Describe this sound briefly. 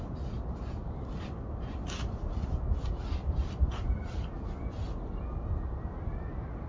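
Paintbrush strokes of wood glaze on an OSB panel: a run of short, scratchy rasps at an uneven pace.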